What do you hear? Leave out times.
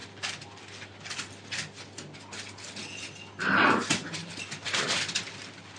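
Five-week-old Entlebucher Mountain Dog puppies at play, with a busy patter of paws and rustling newspaper.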